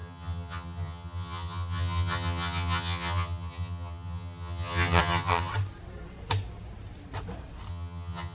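Kitchen knife slicing raw buffalo meat on a cutting board: two runs of quick back-and-forth sawing strokes, then several single knocks of the blade on the board in the second half.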